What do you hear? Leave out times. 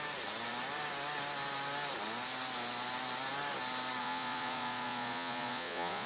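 Two-stroke chainsaw at full throttle cutting through a log, its engine note sagging and recovering under the load of the cut.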